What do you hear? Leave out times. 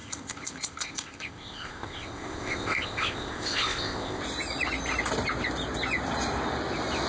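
Young Ameraucana chickens, about eight weeks old, giving short high peeps here and there.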